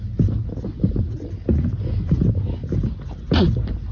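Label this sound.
footsteps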